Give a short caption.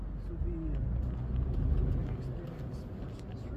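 Cabin noise inside a 2003 Toyota Land Cruiser driving on a dirt trail: a steady low rumble of engine and tyres, with a few scattered light clicks and knocks as the truck rides over the rough ground.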